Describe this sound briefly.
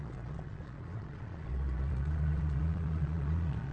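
Toyota Tacoma pickup crawling up a steep, rocky dirt trail: a low, steady engine hum with the tyres crunching and ticking over loose gravel and stones. The engine note shifts a little a few times as the load changes on the climb.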